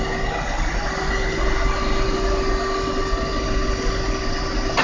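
Machine-shop machinery running: a steady rumble with a constant droning tone, and one sharp knock near the end.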